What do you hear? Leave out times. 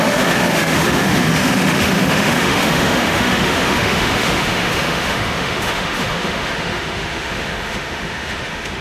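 Class 742 diesel locomotive hauling a train of wagons away: its six-cylinder ČKD diesel engine is running and the wheels clatter over the rail joints. The sound fades steadily as the train recedes.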